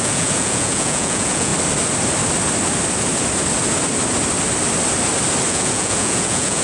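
Niagara Falls' water crashing onto rocks: a loud, steady roar of falling water.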